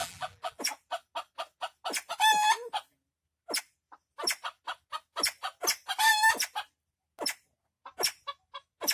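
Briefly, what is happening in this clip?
Caged fowl calling: a fast, unbroken run of short clucks.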